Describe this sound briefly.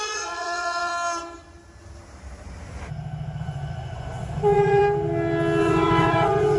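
Horns of trains passing through a station, sounding again and again across several short spliced clips: some long blasts, some short toots. Between them comes the heavy rumble of trains passing at speed, and each clip cuts off abruptly.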